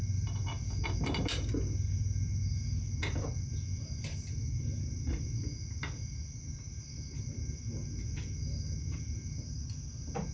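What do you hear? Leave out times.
Scattered clicks and knocks of hand tools and metal parts as the outboard's lower unit is bolted back on.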